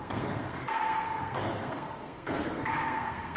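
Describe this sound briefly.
Table tennis rally.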